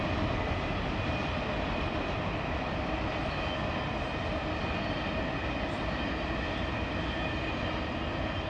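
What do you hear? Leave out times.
Freight train of autorack cars rolling steadily past: continuous wheel-on-rail noise with steady ringing tones running through it.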